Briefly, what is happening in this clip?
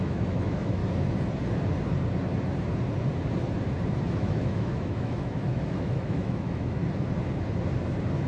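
Steady road noise inside a moving car's cabin: engine and tyre rumble at highway speed, even and unchanging.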